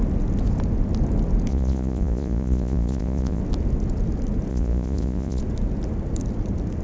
Royal National Park, NSW, Australia - campfire by marley lagoon
a small fire crackling underneath the tea tree's.